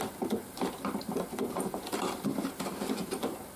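Small irregular plastic clicks and scrapes of the grilled rear filter cover of an Electrolux Z2020 cylinder vacuum being handled and worked loose by fingers, with one sharper click about one and a half seconds in.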